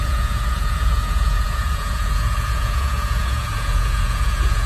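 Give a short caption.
Cordless drill turning a paddle mixing rod in a pail of thick aerogel insulation coating, its motor running steadily.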